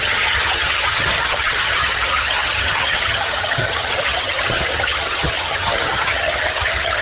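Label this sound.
creek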